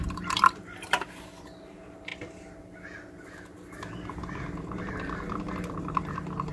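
A little water poured from a plastic bottle into a cup of paint and Floetrol, with a couple of light knocks. From about halfway, a wooden craft stick stirs the thick paint mix in a plastic cup, making faint quick scraping ticks.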